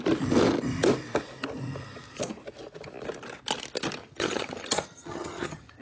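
Clear plastic compartment case of die-cast toy cars being slid across a desk and its lid opened: a run of plastic clicks, knocks and scrapes, with the little cars rattling in their compartments.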